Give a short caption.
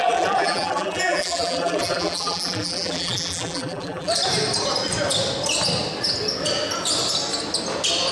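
Basketball game in a large echoing gym: a basketball bouncing on the hardwood court, with players and spectators shouting.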